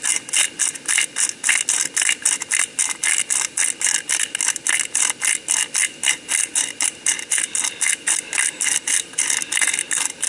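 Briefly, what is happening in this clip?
Hand pepper mill being twisted over a cooking pot.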